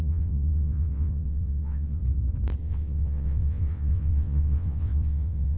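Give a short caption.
Steady low rumble of road and wind noise heard from inside a moving truck with a window down.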